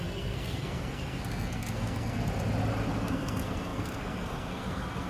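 Steady road traffic noise, swelling slightly as a vehicle passes closer about two to three seconds in, with one brief click near the start.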